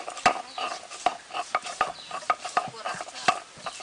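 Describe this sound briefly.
Stone roller crushing slices of fresh ginger on a shil-pata grinding stone.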